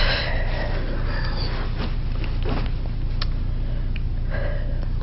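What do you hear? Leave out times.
A woman sniffling and breathing through her nose, a few short sniffs while upset and grieving, over a steady low hum.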